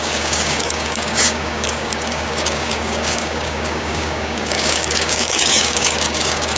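Light rustling and scattered small clicks from jewelry being handled and moved about close to the microphone, over a steady low hum.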